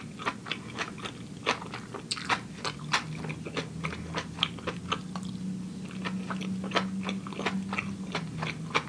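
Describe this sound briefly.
Close-miked eating of cooked mushrooms.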